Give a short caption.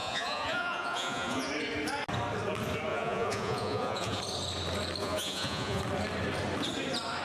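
Basketball dribbled and bounced on a gym floor, with players' voices in an echoing gym.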